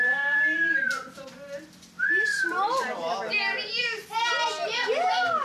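A group of adults and children laughing and squealing loudly over one another, starting with a long, high-pitched squeal that rises and then holds for about a second.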